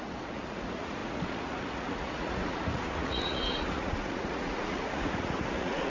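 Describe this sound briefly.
Rapids of a fast river rushing over a rocky riffle, a steady loud wash of water, with wind buffeting the microphone.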